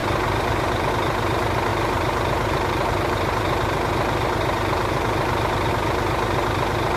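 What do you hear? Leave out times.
Class 66 diesel-electric freight locomotive's two-stroke V12 engine running steadily as it approaches slowly.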